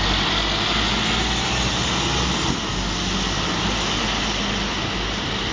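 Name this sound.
bus and tram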